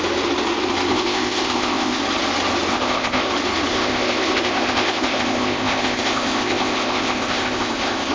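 Wheat thresher running at full speed while blowing out chaff: a loud, steady mechanical din with a constant hum underneath. It cuts off suddenly near the end.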